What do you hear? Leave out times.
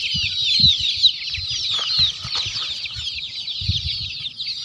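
A large flock of young native (naatu) chickens peeping densely and without pause.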